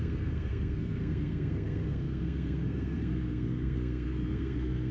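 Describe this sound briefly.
Sport motorcycle engine heard from the rider's own bike, running steadily.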